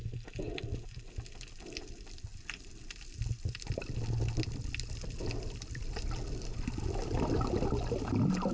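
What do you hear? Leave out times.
Underwater sound through a camera microphone in its housing: a muffled, steady low rumble of moving water with many faint scattered clicks.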